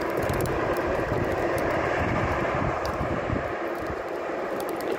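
A steady engine drone: one constant hum over a low, uneven rumble.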